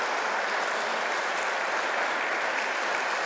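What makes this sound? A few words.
applause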